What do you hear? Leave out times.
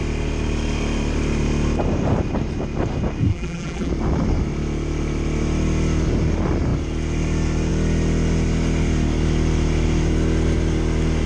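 CFMoto ATV engine running as the quad is ridden along a rough dirt trail, its pitch falling and rising as the throttle is eased off and opened again.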